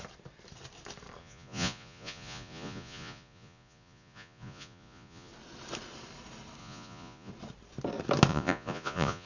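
Cardboard shipping box being opened by hand: packing tape tearing and packaging crinkling and rustling, with a sharp knock about one and a half seconds in and the loudest burst of crinkling and tearing around seven and a half to eight and a half seconds in.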